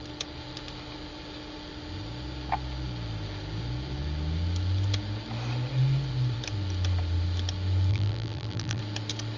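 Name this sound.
computer keyboard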